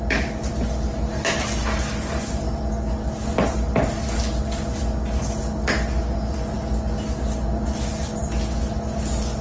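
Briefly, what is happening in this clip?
A utensil stirring a wet chicken, egg and bread mixture in a plastic mixing bowl: soft squishing with a few light knocks against the bowl, over a steady low hum.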